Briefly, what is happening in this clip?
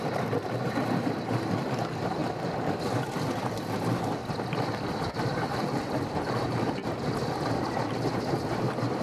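Thin canal ice breaking up and scraping along a narrowboat's hull as the boat pushes through it.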